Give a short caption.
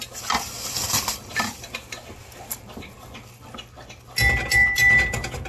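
Light clicks and taps of dishes and utensils at a kitchen counter as a bowl is topped.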